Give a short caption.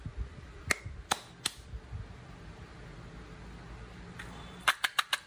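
Candy-coated chocolates rattling against the walls of a small plastic cup as it is shaken, in fast runs of even clicks broken by stretches of continuous rattling.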